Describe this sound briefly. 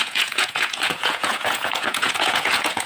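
A plastic spoon stirring thick, wet bait batter in a plastic basin: quick squelching strokes and clicks.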